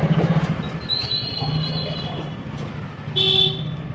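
Vehicle horns sounding in the street: a steady high horn note lasting about a second, starting about a second in, then a short, loud honk near the end, over a low steady engine hum.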